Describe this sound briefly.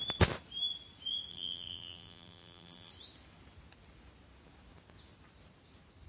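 Tropical forest ambience.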